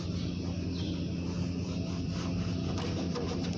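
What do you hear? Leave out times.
Foam sponge rubbing back and forth over a car's textured plastic windshield cowl, a faint scratchy scrubbing.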